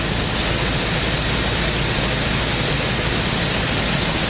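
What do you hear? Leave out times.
Steady rush of airflow and engine noise in the cockpit of a Thruster T600N microlight on approach to land, with no change in power.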